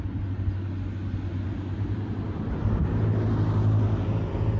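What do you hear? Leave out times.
Street ambience.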